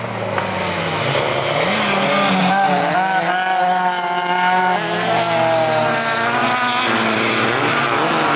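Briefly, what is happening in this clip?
Several bilcross race cars' engines running hard at once. Their pitch repeatedly rises and falls as they rev up through the gears and lift off for corners, over one another, without a break.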